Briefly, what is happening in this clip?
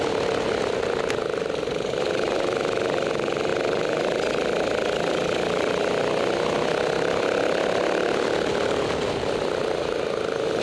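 Rental go-kart engine running hard, heard close up from the driver's seat.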